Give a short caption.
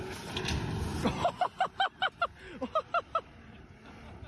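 Nissan Xterra engine, which has a rod knock, running as the SUV drives away through grass.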